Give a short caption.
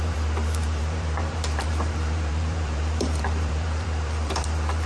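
A few light, scattered clicks and ticks of the door wiring harness and its plastic plug connector being worked loose by hand, over a steady low hum.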